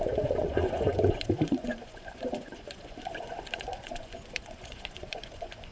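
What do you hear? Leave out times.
Underwater recording of moving water.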